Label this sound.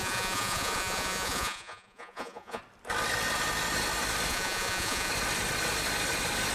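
impact wrench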